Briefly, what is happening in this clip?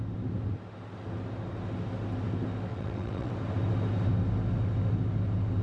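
A vehicle engine running steadily.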